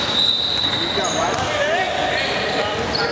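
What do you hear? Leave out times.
Basketball game in a gymnasium: a dribbled ball bouncing on the hardwood and players' voices and calls ringing through the echoing hall.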